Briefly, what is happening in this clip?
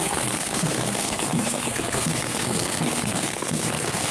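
Rain falling steadily: an even hiss with irregular soft, low taps throughout.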